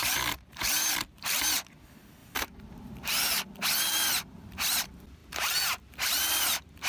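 Power drill-driver driving a wood screw into a pine board in short trigger bursts: about a dozen spurts of motor whine, each rising and falling, with the screw going in without a pilot hole and splitting the board. The bursts stop shortly before the end.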